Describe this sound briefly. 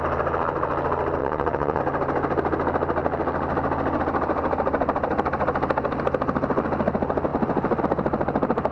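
Small two-bladed helicopter flying low and close, its rotor and engine making a steady drone.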